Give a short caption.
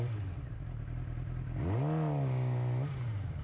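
Sport motorcycle's inline-four engine idling steadily, with five quick throttle blips in which the revs rise and drop back.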